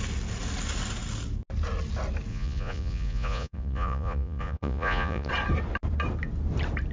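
Soy wax flakes pouring into a melting pot, a steady hissing rustle that stops about one and a half seconds in. After that come short, scattered scrapes and squeaks as a wooden stick stirs the melting wax in the pot.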